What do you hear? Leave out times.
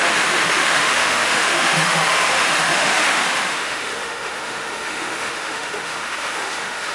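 Model train running past: a model BLS electric locomotive and its passenger coaches rolling over the model track, a steady rushing rattle of wheels on rails and motor.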